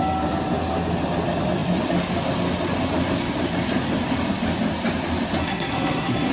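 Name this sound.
tram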